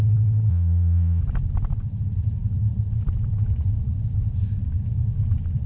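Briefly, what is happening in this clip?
Steady low rumble of a car driving on a paved road, heard inside the cabin: engine and tyre drone with a few faint clicks.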